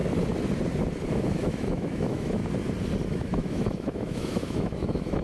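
Steady wind buffeting the microphone, mixed with the road and engine noise of traffic heard from a moving car.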